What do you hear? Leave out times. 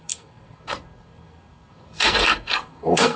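Hand ratchet wrench clicking in short, irregular strokes as a starter motor's mounting nuts are undone.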